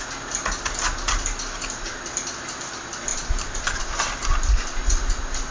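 Light, irregular clicks and knocks of a wooden cuckoo clock case and its loose parts and chains being handled and turned over, with a few dull low bumps about three to five seconds in.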